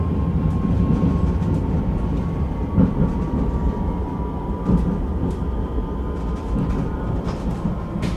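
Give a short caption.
Tram running along its line: a steady rumble of wheels on rails.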